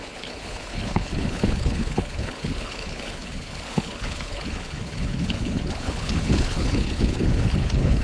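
Mountain bike rolling over a rough dirt trail: low tyre rumble with scattered clicks and rattles, and wind on the microphone, getting louder about halfway through.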